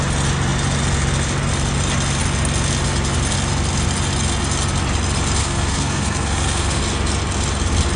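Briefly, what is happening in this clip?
Haulotte H21TX boom lift's diesel engine running steadily while the boom is worked.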